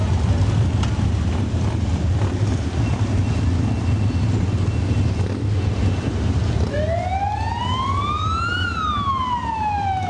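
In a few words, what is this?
siren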